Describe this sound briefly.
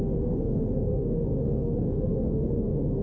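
Steady cabin noise of an Airbus A321neo in flight, heard from a window seat beside the wing engine: a constant low rush of engine and airflow with a steady hum mixed in.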